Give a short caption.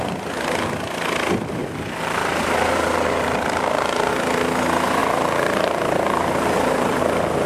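Tour helicopter running on and over the helipad, its turning rotor giving a steady low beat.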